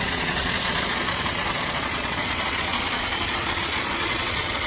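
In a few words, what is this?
spray foam can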